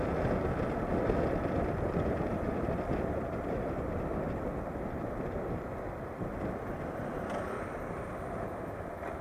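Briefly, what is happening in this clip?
Honda CB500X parallel-twin motorcycle engine running on the move, under heavy wind rush on the helmet or bike-mounted camera.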